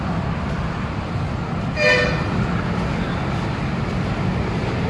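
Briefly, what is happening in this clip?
Vehicle horn honking.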